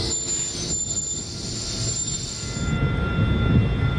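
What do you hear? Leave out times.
Railroad cars rolling past with their wheels squealing on the rails: several high, steady squeal tones over the running rumble, shifting and gliding in pitch as the cars go by.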